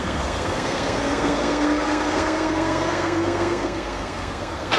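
Vintage single-deck bus driving past, its running sound carrying a whine that rises slowly in pitch over about three seconds. A single sharp click comes near the end.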